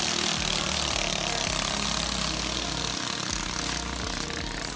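Engines of small motorized racing boats running at speed across the water: a loud, steady engine noise.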